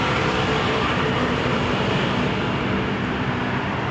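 Street traffic noise: a motor vehicle's engine running with a steady low hum over an even wash of road noise.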